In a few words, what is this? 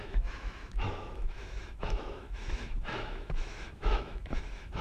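breathing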